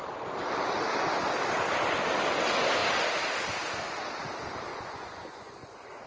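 Small waves breaking and washing up the sand in one long swell of surf that builds, peaks about halfway through, then slowly dies away. Wind rumbles on the microphone underneath.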